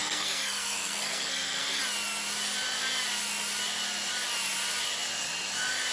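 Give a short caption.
Electric angle grinder fitted with a sanding disc, running as it sands a solid-wood tabletop, with the disc rubbing across the wood grain.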